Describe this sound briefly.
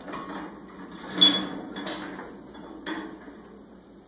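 Steel hitch parts and bolt hardware of a lawn sweeper clinking and clanking as they are handled and fitted together by hand. There are several separate sharp metallic knocks with a slight ring.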